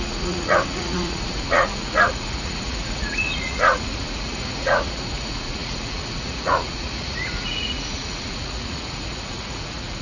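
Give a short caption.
Steady high-pitched insect buzzing, with about a dozen short sharp chirps scattered through and a few brief rising calls.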